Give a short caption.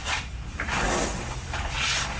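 A few soft knocks and rustles of things being handled close to the microphone.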